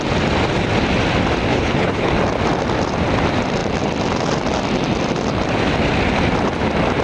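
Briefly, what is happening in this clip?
Loud, steady rush of airflow over the microphone of a camera mounted on an Airwave Calypso hang glider in flight: wind noise from the glider's airspeed.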